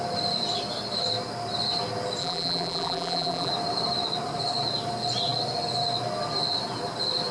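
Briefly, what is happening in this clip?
A high, insect-like trilling chirp repeating in short trills with brief gaps, over a faint steady hum.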